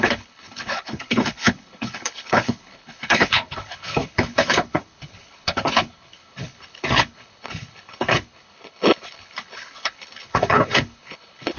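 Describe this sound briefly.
Bamboo poles being handled and laid in place, knocking and clattering against each other in irregular clusters of knocks.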